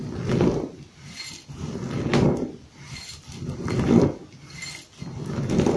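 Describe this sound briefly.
Dried, crumbly flakes of grated NMZhK laundry soap being crunched and ground under a metal pestle in a metal mortar.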